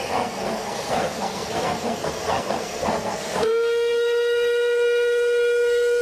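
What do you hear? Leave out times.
Narrow-gauge steam locomotives, a Double Fairlie piloted by a small tank engine.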